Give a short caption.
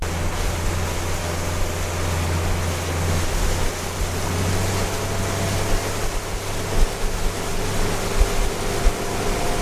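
A boat under way: the Honda 150 four-stroke outboard running at speed over water rushing past the hull.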